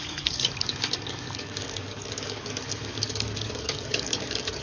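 Water running from a tap and splashing over hands into an aluminium pot, a steady rush with small crackling splashes.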